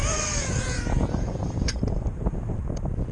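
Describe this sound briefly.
Wind buffeting the microphone in a steady low rumble.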